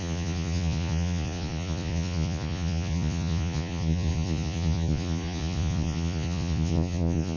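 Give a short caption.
Fishing boat's engine running steadily with an even, unbroken hum.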